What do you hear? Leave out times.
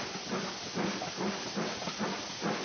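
Steam locomotive hauling a train.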